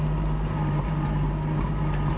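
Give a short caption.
Kubota L2501 tractor's three-cylinder diesel engine running steadily under load while it pulls a disc harrow through grass and soil.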